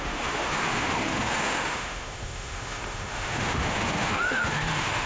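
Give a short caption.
Sea waves breaking and washing on a shore.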